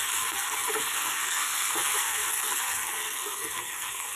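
Chicken and capsicum sizzling in a kadai as a steady hiss, with a few faint scrapes of a wooden spatula stirring the dry-fried mixture.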